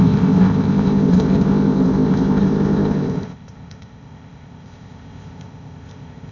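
Blue Bird Wanderlodge's engine idling steadily, freshly started and not yet warm. It is loud heard from outside the bus, then after about three and a half seconds much quieter and muffled as heard inside the cab, with faint ticks.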